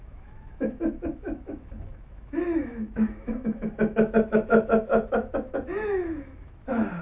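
A man laughing: a short run of quick laughs about half a second in, then a longer, louder run of rapid, evenly spaced laughs, ending on a falling voiced glide.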